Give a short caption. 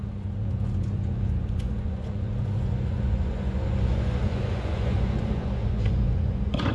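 Cardboard parcel being handled and its packing tape cut open: scratching and rustling of cardboard and tape, with a few knocks.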